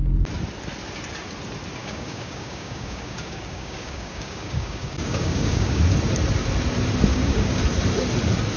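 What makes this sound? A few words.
rain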